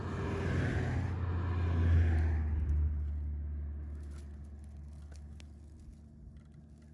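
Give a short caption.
A road vehicle passing by.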